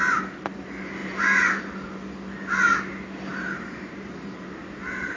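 A crow cawing about five times at irregular intervals of a second or so, over a faint steady hum, with one light click about half a second in.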